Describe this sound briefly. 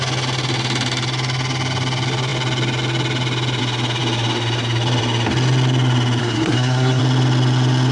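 Radio Shack Robotic Banker toy's small electric motor and gearbox whirring steadily as the arm swings, picks up a nickel and carries it to the bank.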